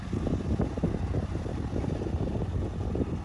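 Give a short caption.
Kubota rice combine harvester running steadily as it cuts through the paddy, a low engine hum, with gusty wind buffeting the microphone.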